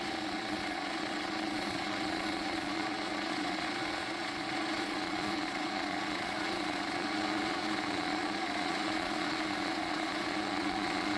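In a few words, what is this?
model aircraft engine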